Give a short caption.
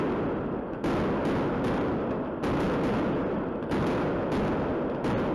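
Aerial fireworks shells bursting in a continuous barrage.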